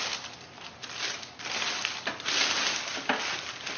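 Clear plastic bag over a laser printer crinkling and rustling as hands handle it, coming and going unevenly.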